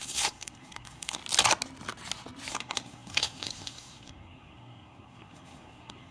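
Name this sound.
card pack wrapper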